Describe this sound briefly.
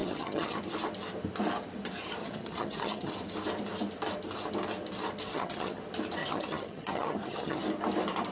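A metal ladle stirring and scraping a thick ragi and jaggery mixture in a steel pot as it cooks down and stiffens. It makes a fast, uneven run of scrapes and knocks against the pot.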